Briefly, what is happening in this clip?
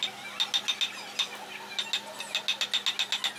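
Wood-carving chisel being tapped with a wooden mallet into teak.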